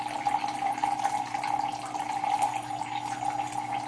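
Small water pump driven by an Arduino PWM signal, giving a steady high whine as the pulsed signal drives its magnets while it pumps water.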